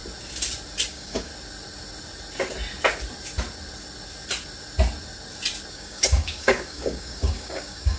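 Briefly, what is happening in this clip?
Kitchen knife cutting carrots held in the hand over a bowl.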